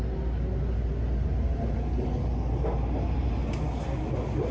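Steady low rumble of an electric commuter train running, heard from inside the passenger car as it pulls into a station. A single whine begins near the end and slowly rises in pitch.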